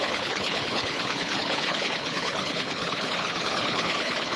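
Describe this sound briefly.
Electric stand fan spinning a homemade solid disc fitted in place of its blades, running with a loud, fast rattle and whir.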